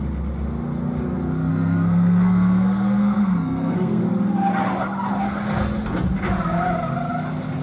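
Film soundtrack of a car race: racing car engines running hard, with the pitch dropping once about three seconds in, and tires squealing in the second half.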